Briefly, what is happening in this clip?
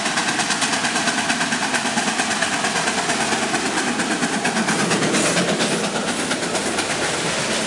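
Narrow-gauge steam locomotive working hard up a mountain grade, its exhaust chuffing in a fast, steady rhythm.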